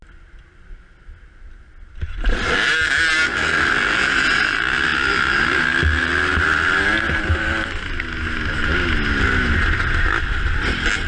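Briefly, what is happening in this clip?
Dirt bike engines at full throttle in a race start pack, led by the rider's own Yamaha YZ250F four-stroke single, the pitch rising and dropping again and again through gear changes, with wind rumble on the helmet camera.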